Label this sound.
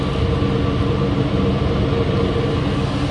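truck engine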